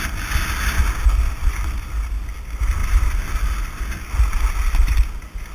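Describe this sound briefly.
Skis sliding and scraping over packed snow on a downhill run, the hiss swelling and fading with each turn, over a steady low wind rumble on the microphone.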